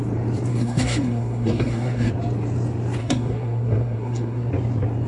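A cleaver chopping cooked meat on a plastic cutting board: a few separate knocks, the loudest about a second in, then a knife clinking against a plate, over a steady low hum.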